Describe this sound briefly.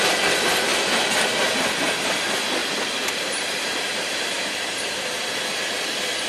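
Freight train of loaded tank cars rolling past: steady steel-wheel-on-rail rumble with rapid clicking and clacking of the wheels over the track.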